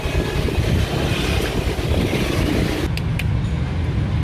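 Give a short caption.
Street traffic: motor scooters and cars passing, a steady low rumble with no clear single event.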